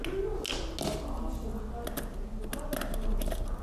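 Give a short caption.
Small Swarovski flat-back crystals clicking and rattling as they are tipped from a plastic triangle tray into a plastic compartment box, with sharp taps of a pick-up pen against the plastic.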